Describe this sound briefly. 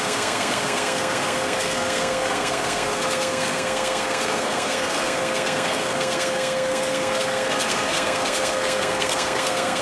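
Old belt-driven cardboard-mill machinery running steadily: flat drive belts over pulleys and gear-driven rollers turning, with a steady whine and fast, faint clicking.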